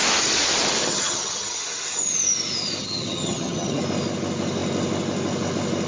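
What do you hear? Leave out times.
Duramax diesel engine cold-starting.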